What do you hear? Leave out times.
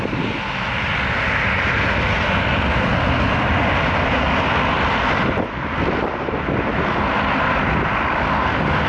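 Boeing 737-700 airliner's CFM56 jet engines rushing as it lands.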